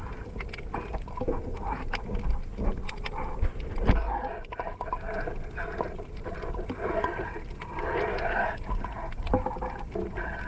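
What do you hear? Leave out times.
Muffled underwater sound picked up through a waterproof camera housing during a night freedive: low rushing of water over the housing, with many scattered small clicks and knocks.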